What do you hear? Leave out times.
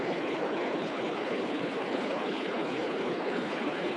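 Steady rush of ocean surf washing onto a sandy beach.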